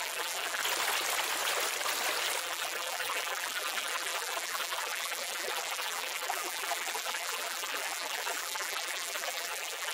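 Flowing stream water, a steady trickling and rushing that begins to fade out near the end.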